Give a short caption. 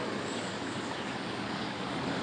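Steady outdoor background noise with a few faint, high chirps of small birds.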